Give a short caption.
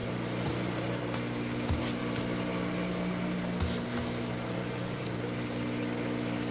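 Industrial sewing machine with its motor giving a steady low hum.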